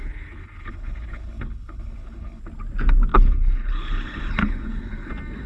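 Water splashing and sloshing along the hulls of a radio-controlled Mini40 model trimaran under sail, with a steady low rumble throughout. A few sharp knocks come around three seconds in, then a brief high whine about four seconds in.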